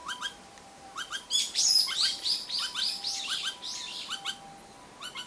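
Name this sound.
squirrel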